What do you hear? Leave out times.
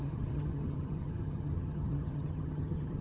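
Jet airliner cabin noise heard from a window seat.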